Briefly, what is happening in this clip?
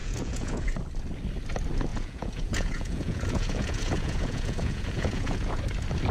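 Wind buffeting an action camera's microphone during a fast downhill mountain-bike run, over the rumble of knobby tyres on loose, dusty dirt. Through it come frequent short clicks and knocks: the Transition TR500 downhill bike's chain and frame rattling over the bumps.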